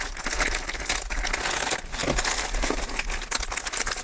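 Plastic poly mailer bag crinkling and crackling irregularly as it is cut open with scissors and a hand rummages inside it.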